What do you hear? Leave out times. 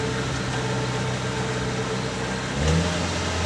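Kubota DC70 Plus combine harvester's diesel engine running steadily.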